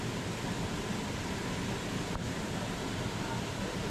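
Steady rushing of a waterfall's falling water, an even roar without a break.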